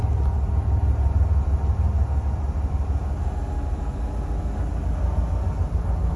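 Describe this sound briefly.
2018 Thomas C2 school bus's propane engine idling steadily, a low rumble heard from inside the cab.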